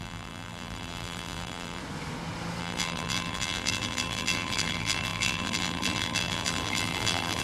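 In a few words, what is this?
crossing bell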